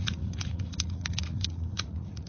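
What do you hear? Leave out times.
Foil Pokémon booster pack wrapper crinkling and tearing as it is handled and opened, a dense run of sharp crackles. A steady low rumble of the car cabin lies under it.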